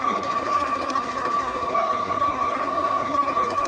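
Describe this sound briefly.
Elna 560 sewing machine stitching fast.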